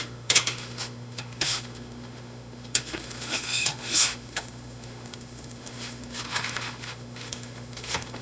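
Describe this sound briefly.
A spatula scraping and knocking against a nonstick skillet as grilled sandwiches are slid out of the pan, in a scatter of sharp clicks and short scrapes.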